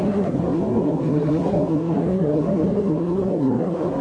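Jet engines of the Blue Angels' F/A-18 Hornets flying in formation overhead, heard as a steady low rumble.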